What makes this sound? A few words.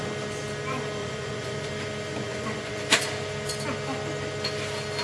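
metal panel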